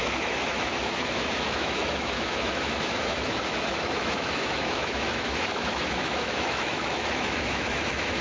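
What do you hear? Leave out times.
Shallow mountain stream rushing over and between boulders close by, a steady, even rush of water.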